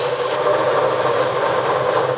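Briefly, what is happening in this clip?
An IndyCar's Honda V8 racing engine running at a steady idle in pit lane, starting abruptly at the opening.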